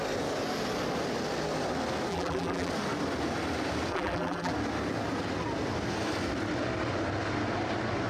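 A pack of dirt late model race cars running flat out around the oval, their GM 602 crate V8 engines a loud, steady drone with no let-up.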